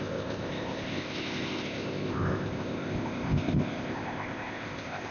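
Distant diesel locomotive engine running with a steady low drone as the train approaches. About three and a half seconds in there is a brief cluster of low thumps.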